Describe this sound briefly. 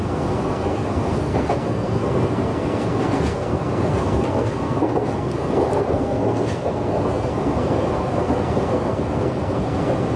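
Meitetsu 6800 series electric train running between stations, heard from inside the front car: a steady rumble of wheels on rail with occasional clicks over rail joints.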